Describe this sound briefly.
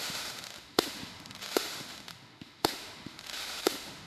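A 49-shot firework cake firing.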